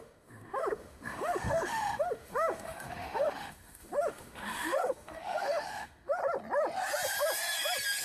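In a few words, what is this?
dogs and hog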